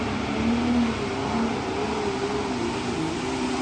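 A Limited Pro Stock pulling tractor's turbocharged diesel engine running flat out as it drags the weight sled down the track. It is a loud, steady drone whose pitch wavers up and down.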